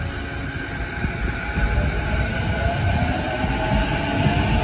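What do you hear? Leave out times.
JR East E233-2000 series electric commuter train pulling out and gathering speed. Its motors give a slowly rising whine over the low rumble of the wheels on the rails, growing louder.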